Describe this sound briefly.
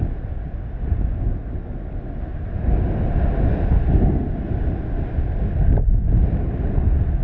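Wind buffeting the microphone of a paraglider pilot's camera in flight, a steady, loud rush heaviest in the low end that swells and eases gently.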